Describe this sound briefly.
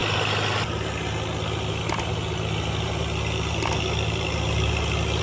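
Diesel engines of a Fiat 640 and a Massey Ferguson 240 tractor running steadily while hauling a loaded sugarcane trolley.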